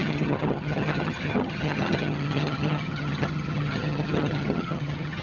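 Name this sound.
vehicle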